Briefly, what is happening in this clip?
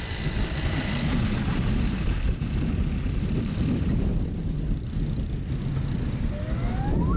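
Off-road vehicle engines running with a heavy low rumble.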